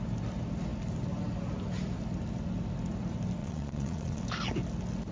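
Steady low mechanical hum of restaurant machinery, with a quick falling sweep about four and a half seconds in.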